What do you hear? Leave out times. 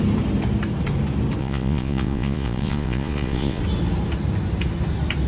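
Street traffic rumbling steadily.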